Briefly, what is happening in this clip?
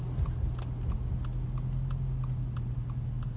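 Car engine running with its muffler removed.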